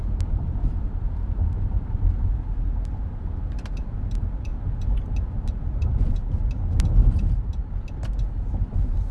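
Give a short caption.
Steady low road and engine rumble heard inside a moving car. Scattered sharp clicks and knocks come through it.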